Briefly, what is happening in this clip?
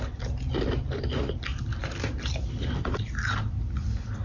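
Person biting and chewing crunchy, powdery ice chunks: a continuous run of crisp crunches and crackles.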